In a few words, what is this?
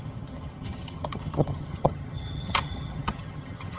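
cable plug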